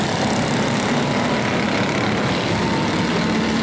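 Engines of several quarter midget race cars running together, a steady drone.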